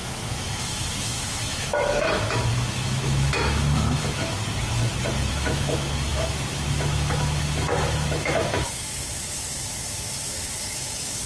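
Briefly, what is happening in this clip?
Food sizzling in a frying pan.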